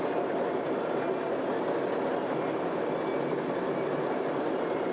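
Caterpillar D8 crawler dozer working, its diesel engine running steadily under load with the clatter of its tracks as it tows a scraper.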